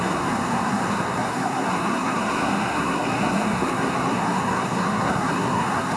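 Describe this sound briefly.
Water and gravel swishing faintly and steadily in a plastic gold pan as it is shaken and washed down to the last of the dirt.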